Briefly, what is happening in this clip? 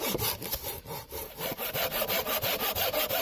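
Folding hand saw cutting through a dead log in fast, even back-and-forth strokes.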